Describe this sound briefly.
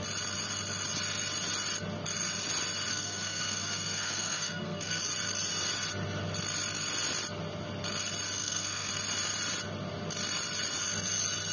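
Electric motor of a lapidary grinding machine running steadily with a few light clicks.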